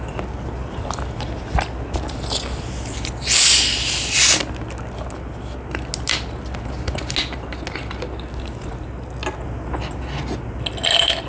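Plastic Coca-Cola bottle being opened: a hiss of escaping carbonation about three and a half seconds in, lasting about a second, with scattered clicks of plastic handling. Near the end, ice clinks against a glass mug as it is lifted.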